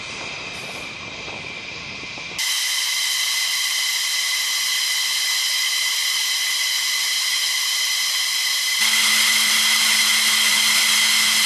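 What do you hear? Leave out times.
F-15 jet engines (Pratt & Whitney F100 turbofans) running at ground idle: a steady high-pitched turbine whine over a rushing hiss. The sound changes abruptly several times.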